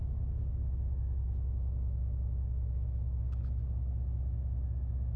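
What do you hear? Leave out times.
Large diesel engine idling, a steady low rumble that does not change.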